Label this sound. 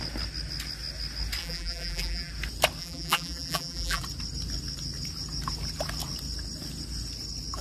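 insects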